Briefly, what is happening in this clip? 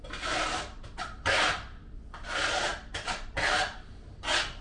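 Hand tool scraping during tile setting: about eight short rasping strokes, irregularly spaced.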